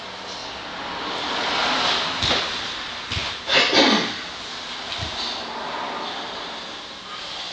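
Cotton karate gi swishing and snapping as the arms sweep through the slow circular opening of a kata, with a few short sharp snaps and a louder rush of noise about three and a half seconds in.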